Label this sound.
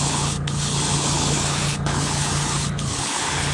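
airbrush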